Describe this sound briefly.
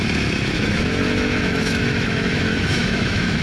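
Suzuki RM-Z250's four-stroke single-cylinder motocross engine running at low revs, its pitch rising and falling with light throttle as the bike rolls at walking pace, heard close up from a helmet-mounted camera.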